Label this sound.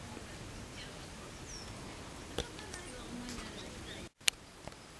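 footsteps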